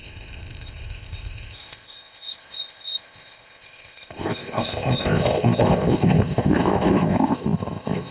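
Lions growling over a fresh kill, loud and rough, starting about halfway through. Before it, a rapid, even high chirping and a low hum.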